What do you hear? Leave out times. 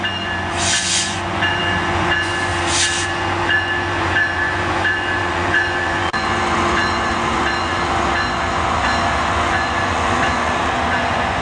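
Metro-North Brookville BL20GH diesel locomotive No. 128 running steadily as it approaches.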